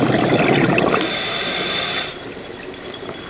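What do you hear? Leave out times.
Scuba diver's regulator breathing, heard underwater: a burst of bubbling exhaust, a short hissing inhale.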